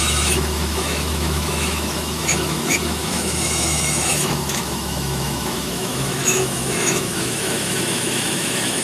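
Speedway Motors benchtop drill press drilling bolt holes in a cast metal plate: steady cutting and scraping, with a few sharp clicks.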